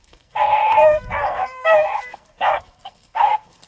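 Beagles baying in a run of short, loud cries, with one longer drawn-out bay about a second in. These are hounds giving tongue on a rabbit's trail during the chase.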